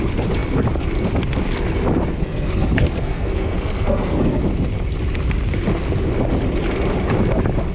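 Luna X2 electric mountain bike ridden over a dirt trail: a steady rumble of wind and tyre noise with frequent irregular knocks and rattles from the bike over rough ground.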